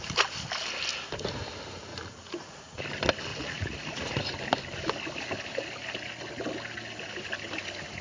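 Water sloshing and lapping at the side of a small fishing boat, with scattered knocks and clicks of gear against the boat. A steady low hum comes in about a third of the way through.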